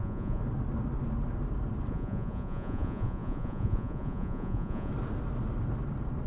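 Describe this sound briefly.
Car engine and road noise heard from inside the cabin while driving, a steady low rumble with no clear change in revs.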